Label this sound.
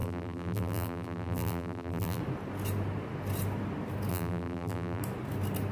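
vegetable peeler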